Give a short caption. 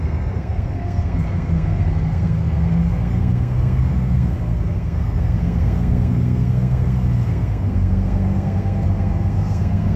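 Scania K310UB bus's rear-mounted five-cylinder diesel engine running under way, heard from the back seats inside the cabin: a steady low drone with a fainter whine that rises and falls in pitch.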